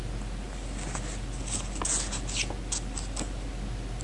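Thin Bible pages rustling faintly as they are turned and handled, a few short papery crackles from about a second in, most of them near the middle.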